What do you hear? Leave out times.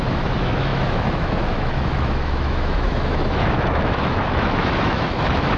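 MAN LE280B 4x4 truck's diesel engine running on the road, its pitch stepping up and down through gear changes, with wind buffeting the roof-mounted microphone and tyres hissing on the wet road.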